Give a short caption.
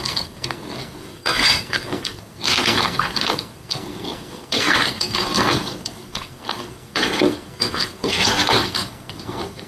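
A metal ladle stirring crab pieces through thick curry in a large metal pot, in a run of short, irregular scrapes and knocks against the pot.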